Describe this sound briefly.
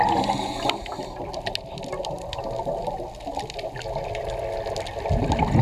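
Underwater water sound picked up through a diving camera on a coral reef.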